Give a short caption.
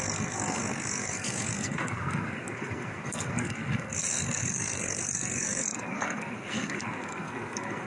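Bicycle being ridden: a steady low rumble of tyres and wind.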